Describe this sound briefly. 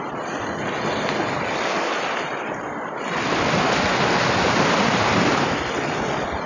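Small Baltic Sea waves breaking and washing over a pebble beach.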